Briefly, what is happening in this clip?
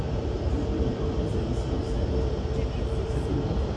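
Airbus A320neo airliner taxiing on its engines at idle: a steady whine over a broad, even rumble.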